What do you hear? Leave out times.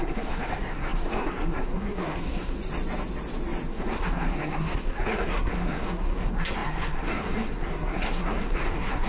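Cabin noise of an intercity executive coach on the move: a steady engine and road rumble with frequent rattles and knocks from the bodywork.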